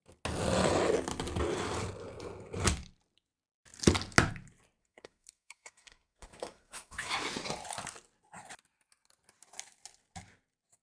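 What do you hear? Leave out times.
Packing tape on a cardboard box slit with a utility knife and torn away.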